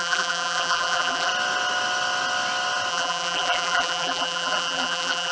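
Celestron 8 SE single-arm mount's motors slewing at top speed (rate 9), turning the fork arm: a steady motor-and-gear whine made of several even tones.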